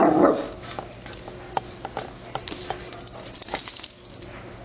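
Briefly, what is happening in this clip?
A dog pushing at a plastic pet-door flap with a pine cone jammed in the opening: repeated clacks and rattles of the flap in its frame and scraping of the cone.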